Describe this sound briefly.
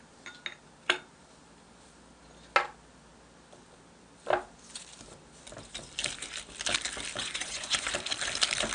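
Wire balloon whisk beating an egg into creamed butter and sugar in a glass bowl.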